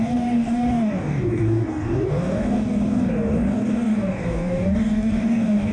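FPV racing quadcopter's electric motors and props whining loudly, recorded on the drone itself, the pitch rising and falling with the throttle as it flies. The pitch drops low around one and a half seconds in and dips and swings sharply near the end.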